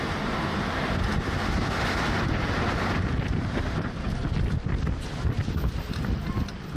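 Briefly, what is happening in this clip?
Open-top bus running along the road, its engine a steady low rumble heard from the open top deck, with wind buffeting the microphone.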